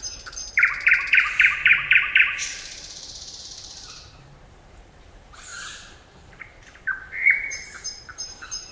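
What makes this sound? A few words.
bird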